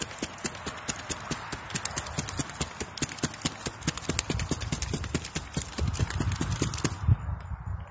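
A cardboard box flapped rapidly to fan a smouldering wood fire: an even run of sharp flaps, several a second, with low gusts of air. The fanning stops about seven seconds in.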